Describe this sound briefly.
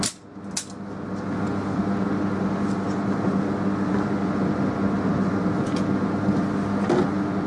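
A steady machine-like hum with several fixed tones, broken by sharp knocks.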